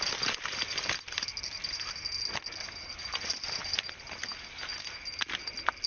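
Hurried footsteps and rustling through grass and dry reeds, with scattered clicks and knocks from handled gear. Under them runs a steady high-pitched chirring of night insects.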